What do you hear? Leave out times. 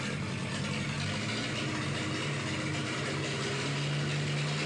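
Toyota 1C four-cylinder diesel engine running on a stand with its intake ports open.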